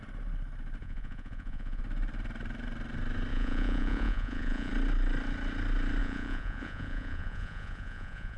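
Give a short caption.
2006 Beta RR450 four-stroke single-cylinder dirt bike engine heard on board, revving up and down again and again as the throttle is opened and closed on the trail, over a heavy low rumble.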